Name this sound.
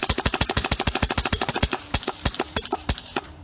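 paintball gun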